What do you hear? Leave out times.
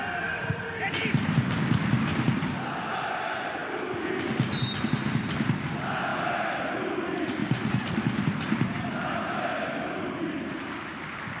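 Football supporters chanting in unison in the stadium stands, in repeated swelling phrases, with a drum beating along in short runs of thuds.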